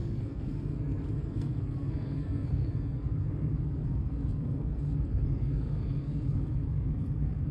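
Steady low rumble of engine and road noise inside the cabin of a small Suzuki hatchback driving along a road.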